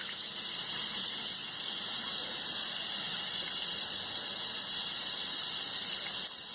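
Tap water running in a steady hissing stream from a faucet, splashing over a fish fillet being rinsed by hand in a sink.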